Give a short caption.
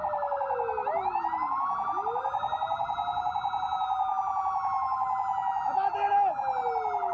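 Fire engine sirens on a call.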